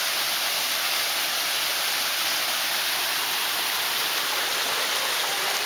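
Small waterfall's water rushing and splashing steadily over rocks.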